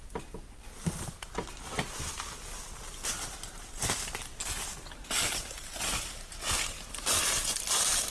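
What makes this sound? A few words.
footsteps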